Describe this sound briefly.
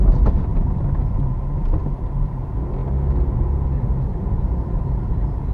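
A car driving slowly, heard from inside the cabin: a steady low engine and road rumble, with a few scattered light knocks and rattles.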